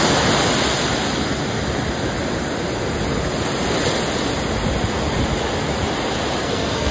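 Pacific Ocean surf breaking and washing up the beach: a steady rushing roar of waves.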